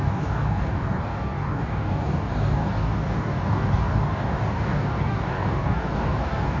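Steady road noise of a car driving through a long road tunnel, heard from inside the cabin: a low rumble of tyres and engine that holds level throughout.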